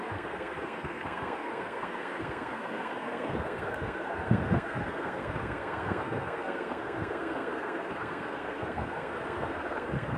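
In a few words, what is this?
frying food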